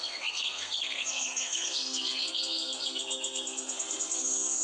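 Several birds chirping and calling in quick, overlapping notes, with a rapid high-pitched trill through the second half.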